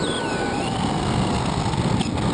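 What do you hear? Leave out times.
Brushless electric motor of an Axial Exo RC buggy (Tekin RX8 speed controller, 4600 four-pole motor on 3S) whining, its pitch rising and falling again and again as the throttle is punched and let off. It runs over a rumble of tyres on pavement.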